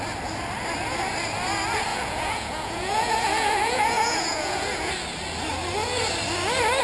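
Several 1/8-scale nitro buggies' small two-stroke glow engines buzzing at high pitch, revving up and down as the cars accelerate and brake around the track, with the loudest surge about six and a half seconds in.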